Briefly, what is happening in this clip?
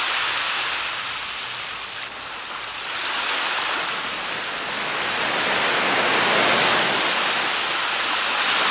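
Sea waves breaking on a beach: a steady rush of surf that swells and falls back.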